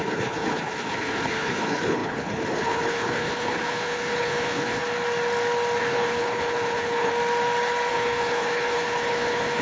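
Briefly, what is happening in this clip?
Green John Deere tractor and the tractor-drawn pumpkin seed harvester it powers, running steadily.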